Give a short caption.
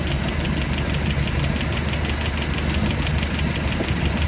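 Land Rover Series 3 2.25-litre four-cylinder petrol engine idling steadily, with a rapid, even valve tapping from the top end: valves 3 and 4 are still tapping after their clearances were set, which the owner takes to mean they need adjusting again.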